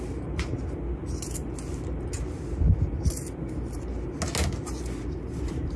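Fabric scissors snipping through layers of cotton several times, clipping the corners of a sewn cushion cover before it is turned right side out. A soft knock about two and a half seconds in.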